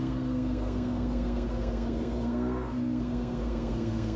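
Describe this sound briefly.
Supercharged inline-four engine of a 2023 Kawasaki Ninja H2 with a Vandemon full titanium exhaust, running on a chassis dyno.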